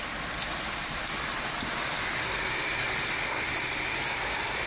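Water from a hose spray nozzle splashing steadily against a car's door and side panels, rinsing the freshly coated paintwork.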